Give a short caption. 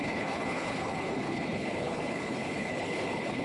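Steady railway-station background noise, rail and machinery sound with a thin constant high whine throughout.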